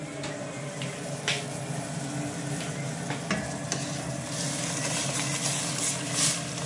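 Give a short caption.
A metal spoon scrapes and clinks against a stainless steel bowl and pot as soaked rice is tipped into a pot of hot chicken broth.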